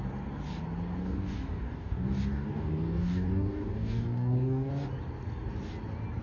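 A motor engine speeding up, its pitch rising steadily for about three seconds before fading, over a low rumble.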